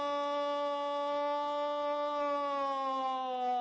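A sports commentator's long, held goal call, "¡Gol!", stretched into one loud sustained shout. It holds a steady pitch and then slowly sinks in pitch over the last second or so.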